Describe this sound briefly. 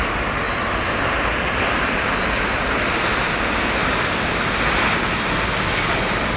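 Steady outdoor rumble and hiss with faint high ticks.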